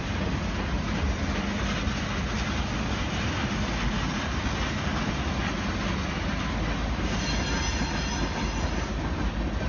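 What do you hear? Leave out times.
Norfolk Southern mixed freight train rolling past.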